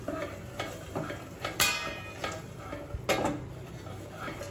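Popcorn in a covered stainless steel pan with only scattered pops left over a low sizzle of oil: the popping has slowed, the sign that the batch is almost done. Twice, about two and three seconds in, the steel pan and plate lid give a louder metallic clank that rings briefly.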